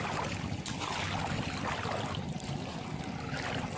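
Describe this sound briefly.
Shallow water sloshing and splashing as a person wades and handles woven bamboo fish traps, over a steady rushing background.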